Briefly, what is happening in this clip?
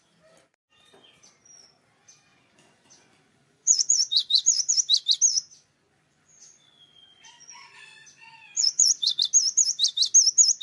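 Cinereous tit (gelatik batu) singing.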